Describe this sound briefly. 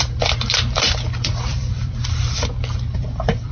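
Bagged comic books being handled: crinkling of the clear plastic sleeves and card backing boards, with a scatter of sharp clicks and snaps.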